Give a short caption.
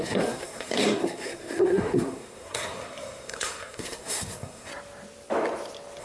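A length of painted timber dado rail handled against a wall.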